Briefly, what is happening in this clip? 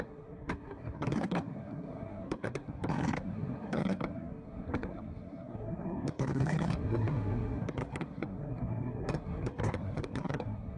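Aerial fireworks display: shells bursting in a long run of booms and bangs.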